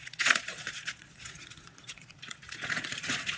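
Plastic bubble wrap crinkling and crackling as it is pulled open by hand, a run of small irregular crackles with the loudest about three-quarters of half a second in.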